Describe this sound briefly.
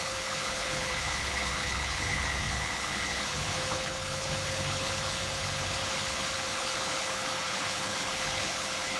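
Electric buffing wheel running steadily with a constant hum and whirr while an aluminium bracket is pressed against the spinning cloth mop to polish it.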